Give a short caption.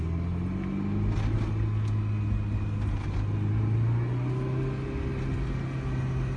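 1988 Ferrari 328 GTS's 3.2-litre V8 heard from inside the cabin while driving, its pitch climbing and dropping back again and again as it pulls through the gears.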